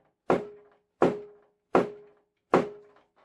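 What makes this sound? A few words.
mallet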